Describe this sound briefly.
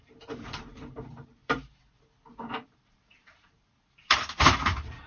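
Scattered knocks, clicks and rattles of things being handled inside a wooden closet.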